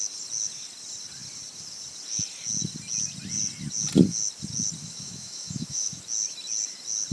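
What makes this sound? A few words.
insect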